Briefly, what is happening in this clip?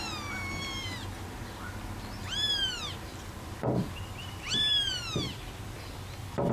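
A newborn kitten mewing over and over.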